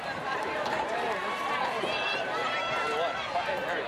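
A crowd of people talking at once: a steady babble of many overlapping voices, none standing out.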